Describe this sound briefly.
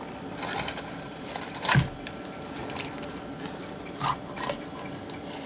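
Stainless steel mixing bowls handled against each other.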